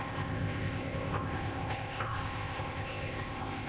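Automatic car-wash machinery running: a steady mechanical hum with a low drone and several steady higher tones over a constant wash of noise.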